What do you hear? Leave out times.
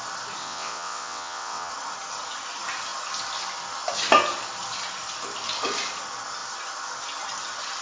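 Tap water running steadily into a stainless-steel sink while an aluminium pot is washed and rinsed. A few sharp clanks of the pot against the sink break in.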